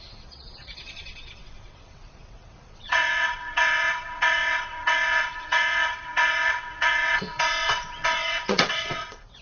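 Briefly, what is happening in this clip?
Birds chirping over a quiet room background.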